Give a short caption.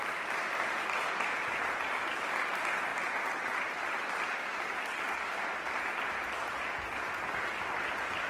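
Audience applauding.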